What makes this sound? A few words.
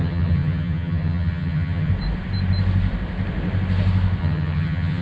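boat engine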